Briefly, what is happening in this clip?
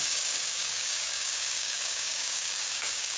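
Shredded chicken sizzling in oil in a wok, a steady hiss, with a few sharp taps and scrapes of the perforated metal spatula against the pan as it is stirred.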